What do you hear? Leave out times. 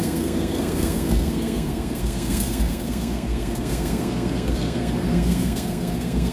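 Alexander Dennis Enviro200 Dart single-deck bus's diesel engine and drivetrain running while under way, heard from inside the passenger saloon.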